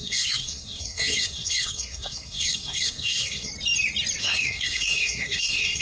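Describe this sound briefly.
Grey francolin calling.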